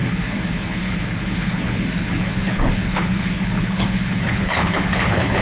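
Stir-fry vegetables sizzling in a skillet on an electric burner, a steady hiss, with a sharp knock about two and a half seconds in, a run of small clatters around four and a half seconds in and another knock near the end as cookware is handled.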